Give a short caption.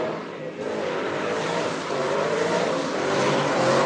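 Sports car engine revving hard as it accelerates past close by.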